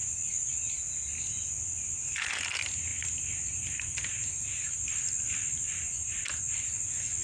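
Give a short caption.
Steady high-pitched insect chorus, with a few sharp clicks and a brief rustle.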